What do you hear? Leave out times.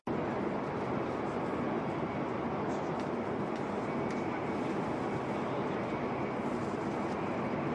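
Metro train running at speed: a steady, dense rumble and rush of wheel and motion noise.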